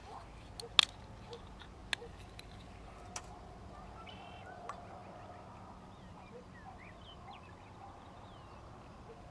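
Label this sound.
water pouring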